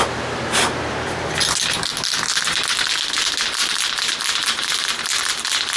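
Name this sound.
spray can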